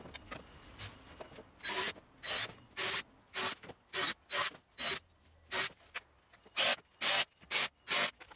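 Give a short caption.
Hand sanding a plywood tabletop.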